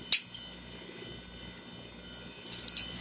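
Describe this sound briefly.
Scattered light clicks and rustles of fingers handling small ribbon bows, elastic and paper wraps in a dog's topknot.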